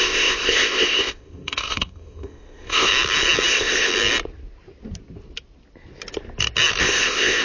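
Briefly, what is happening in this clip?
Conventional big-game fishing reel on a rod in a rod holder.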